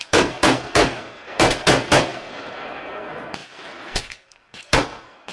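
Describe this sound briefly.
Rapid gunshots: about a dozen sharp shots.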